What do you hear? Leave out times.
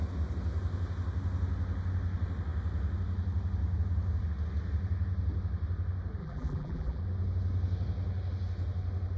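Norfolk Southern EMD SD70ACe diesel locomotive, a two-stroke V16, running at low power as it pulls a ribbon rail train slowly forward: a steady low engine rumble.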